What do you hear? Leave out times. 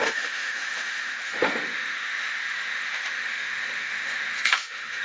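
Scattered light clinks and knocks of hand work at a wall panel: a screw being taken out and a plasterboard panel being worked loose, over a steady hiss.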